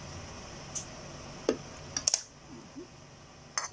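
A few light clicks and taps of a spoon against a bowl as it is handled, over a steady low hum.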